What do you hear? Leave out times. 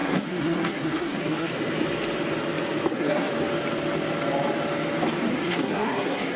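Wuhao WH-533 automatic paper creasing machine starting up.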